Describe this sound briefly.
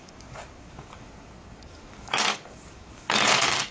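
Wooden burr-puzzle pieces, cut from square stock, clacking against each other and on a wooden tabletop as they are handled and fitted together.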